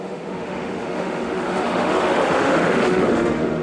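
A truck driving past: engine and tyre noise swelling to a peak about three seconds in, then fading as it goes by.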